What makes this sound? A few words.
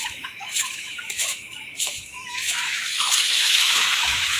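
waves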